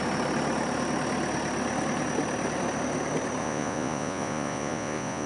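Massey Ferguson tractor's diesel engine running steadily under load as it pulls a cassava-root digger and cage trailer slowly through the field.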